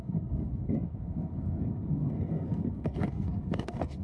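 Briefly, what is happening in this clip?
Steady low rumble of a car on the road, heard from inside it.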